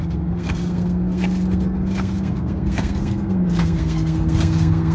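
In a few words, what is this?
trampoline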